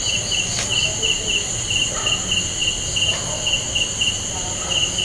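Night insect chorus: a cricket chirping in short pulses about three times a second over a steady high-pitched insect trill. A faint click comes about a second in.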